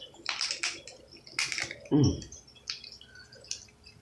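Close-up wet mouth sounds of someone chewing food: a scattering of sharp smacks and clicks, with a short hummed "mm" about two seconds in.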